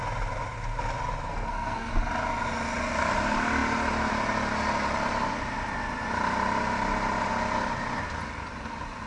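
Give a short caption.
Arctic Cat 1000 XT quad's engine running on the move, its pitch rising and falling as the throttle is opened and eased.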